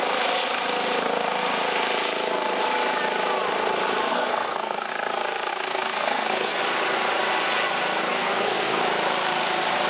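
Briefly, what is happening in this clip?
Eurocopter EC135 police helicopter lifting off and climbing away, its turbine and rotor running steadily loud.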